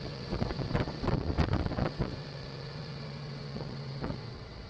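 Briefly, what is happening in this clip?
Motorcycle engine running steadily on the move.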